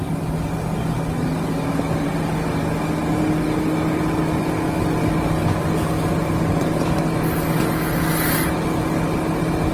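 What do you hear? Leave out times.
Tektronix 2467B oscilloscope running just after power-on: a steady hum.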